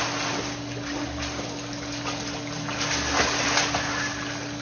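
Swimming pool water splashing as swimmers kick and stroke, loudest at the start and again about three to four seconds in, over a steady low hum.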